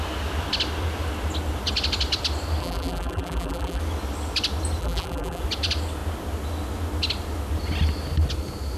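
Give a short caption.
Western bluebirds giving many short chirping calls, singly and in quick clusters, over a steady low rumble.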